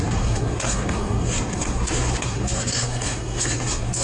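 Tarot deck being shuffled by hand: a faint, uneven run of soft card flicks and ticks.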